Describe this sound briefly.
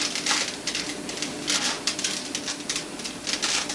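Plastic Rubik's cube being turned rapidly by hand: a dense run of small plastic clicks and rattles in irregular bursts.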